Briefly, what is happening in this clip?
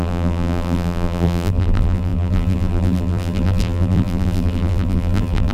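Steady engine and road noise of a car driving through a road tunnel, heard from inside the cabin.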